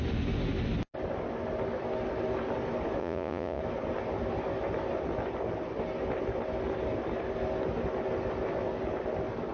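Boat engine running steadily under wind and water noise. The sound breaks off for an instant about half a second in, then carries on as a steady hum with a few low tones.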